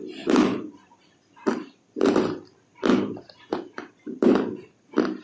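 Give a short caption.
Close-up crunching of a hard white mineral block being bitten and chewed.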